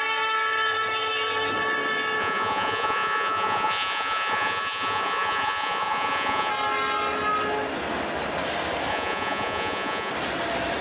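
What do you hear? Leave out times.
Lead locomotive's horn sounding a several-note chord for a grade crossing.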